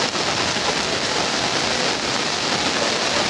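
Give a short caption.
Heavy rain falling steadily on foliage and flooded ground: a dense, even hiss that does not let up.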